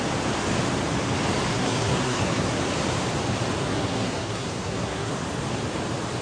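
Sea surf breaking against rocks: a steady rush of waves.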